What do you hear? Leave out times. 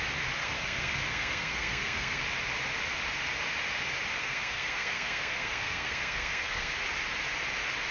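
Heavy rain falling steadily.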